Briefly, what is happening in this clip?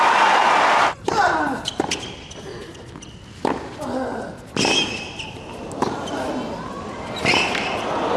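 Tennis on a hard court: the crowd cheering and applauding in three loud spells, each cut off suddenly. Between them, in the quieter stretches, tennis balls are struck by racquets and bounced on the court.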